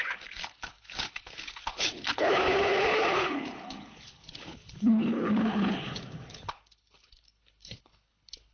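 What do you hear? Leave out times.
Donkey braying, a run of wavering hee-haw calls, some high and some deep.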